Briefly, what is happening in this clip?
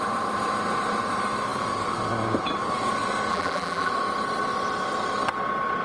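Metal lathe turning down the outside diameter of a ductile cast iron billet, the cutting tool taking a steady cut with a steady high-pitched whine over the running machine.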